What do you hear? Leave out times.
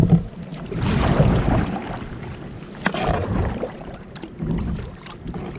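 Water lapping and splashing around a kayak on a river, with scattered small knocks and splashes.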